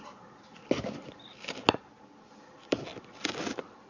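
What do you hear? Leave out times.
A cat biting and tearing at the edge of a cardboard box with its teeth.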